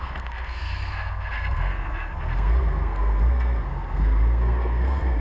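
Toyota off-road truck's engine rumbling under load as it crawls over rocks, revving up about halfway through and again a little later.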